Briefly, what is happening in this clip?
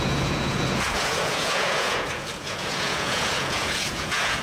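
Steady mechanical drone with a low hum and a thin high whine, with the hiss of a fire hose's water jet.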